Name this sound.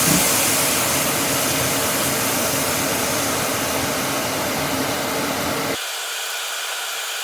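sizzling food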